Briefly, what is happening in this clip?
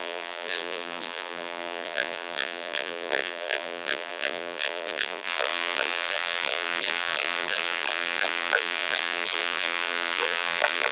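Chopping: a few scattered knocks.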